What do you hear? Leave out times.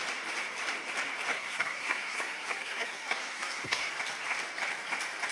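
Audience applauding, many hands clapping steadily at the close of a speech.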